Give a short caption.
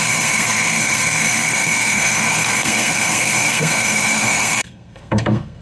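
Razor scraper scraping grime and rust off a metal hand plane part in short irregular strokes.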